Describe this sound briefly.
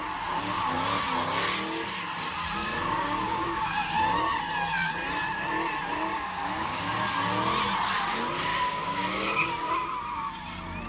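A car doing a burnout in donuts, its rear tyres squealing continuously on asphalt as the engine revs up and down.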